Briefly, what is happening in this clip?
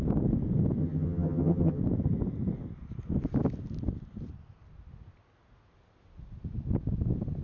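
Wind buffeting a phone's microphone.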